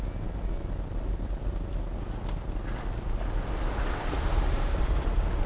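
Vehicle driving along a rough unpaved track, heard from inside the cab: a steady low rumble of engine and tyres, with a louder hiss swelling from about halfway through.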